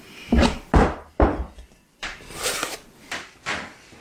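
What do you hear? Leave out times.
Dull thuds and knocks of bread dough being kneaded on a wooden benchtop and worked into a glass bowl.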